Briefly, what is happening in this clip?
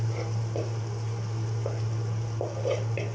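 Boiled prawns sliding from a bowl into thick masala in a non-stick pan, with soft wet squelches and a few light clicks over a steady low hum.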